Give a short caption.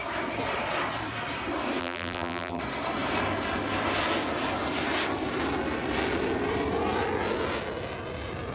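Military jet aircraft flying low overhead, its engines giving a loud, continuous roar whose tone sweeps up and down as it passes.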